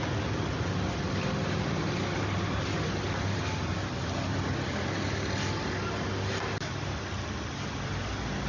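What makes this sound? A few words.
traffic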